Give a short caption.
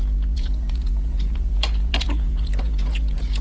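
Close-miked chewing of a mouthful of rice and mutton curry, with wet mouth clicks, and fingers mixing rice on a steel plate.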